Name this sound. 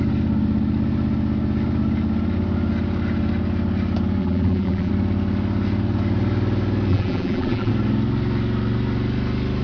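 ATV engine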